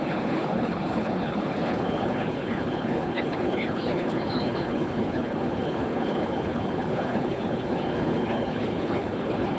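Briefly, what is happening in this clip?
Steady cabin noise inside a Boeing E-3 Sentry in flight: engine and airflow rumble mixed with equipment hum.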